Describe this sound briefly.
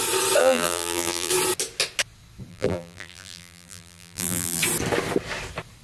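Water from a bathroom sink tap running in several separate stretches, with hands splashing and rubbing water over the face.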